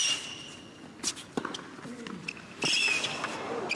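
Tennis rally on a hard court: racket strikes on the ball every second or so. Shoes squeal sharply on the court surface near the start and again about three seconds in, and a player grunts briefly after some shots.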